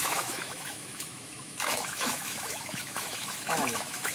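Fish thrashing and splashing in shallow muddy water crowded inside a fishing net, over a steady trickle of water. The splashing comes in surges, the loudest about two seconds in and again near the end.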